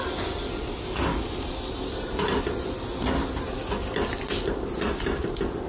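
Roasted serrano chiles being picked off a hot nonstick griddle pan and dropped into a clay dish: about eight light, scattered taps and knocks of chiles, fingers and pan, over a faint steady hiss that fades out about two-thirds of the way through.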